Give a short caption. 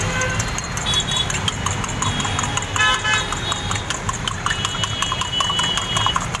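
Roadside street noise: a steady traffic rumble with vehicle horns honking several times, mixed with the running of the gas burner under an iron wok and scattered metal clinks.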